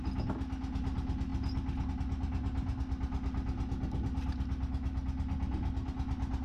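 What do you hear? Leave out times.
A fishing boat's engine running steadily, with an even, fast pulsing hum.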